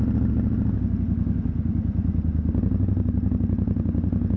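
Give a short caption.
Triumph Scrambler 1200 XC's 1200 cc parallel-twin engine running at low revs as the motorcycle rolls through an underground car park.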